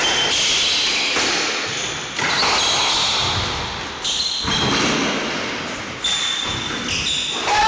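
Squash rally: sharp hits of racket and rubber ball on the walls every second or two, each ringing on in the echo of the enclosed court, with short shoe squeaks on the wooden floor.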